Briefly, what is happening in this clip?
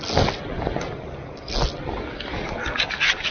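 Scraping and rubbing noises in a few short bursts.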